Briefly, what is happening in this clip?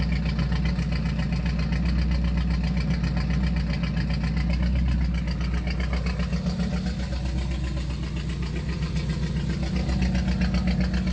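1985 Chevrolet Monte Carlo SS's V8 engine idling steadily, a loud low exhaust rumble with an even pulse.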